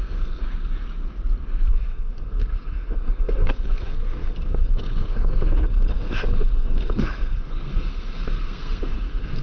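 Wind buffeting the microphone of a camera on a stand-up paddleboard, over water sloshing and splashing against the moving board, with a few sharper splashes, the strongest in the middle of the stretch.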